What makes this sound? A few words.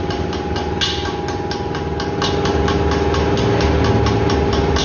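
workshop machinery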